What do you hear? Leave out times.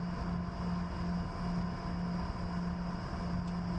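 Jet airliner cabin noise while taxiing: a steady engine hum with a constant low drone and fainter steady higher whines, heard from inside the cabin.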